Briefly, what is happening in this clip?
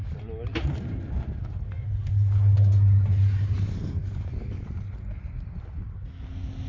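Firewood being handled.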